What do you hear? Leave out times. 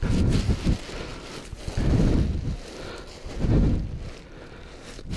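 Nylon paraglider wing fabric rustling and crinkling as it is pressed down under knee and hands to squeeze the air out.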